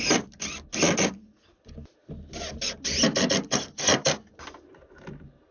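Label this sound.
cordless drill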